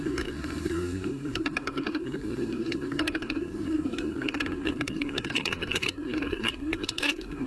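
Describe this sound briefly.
Continuous ride noise from a bike-mounted camera: a steady hum with frequent sharp rattles and knocks from the camera shaking in its mount over the road surface.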